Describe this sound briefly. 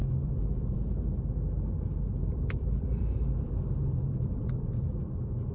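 Steady low rumble of a car being driven, heard from inside the cabin: engine and road noise.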